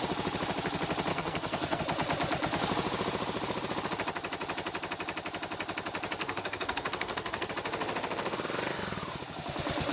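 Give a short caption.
Kawasaki KLR650's single-cylinder engine running with a fast, regular clacking knock: the engine clack the owner is showing.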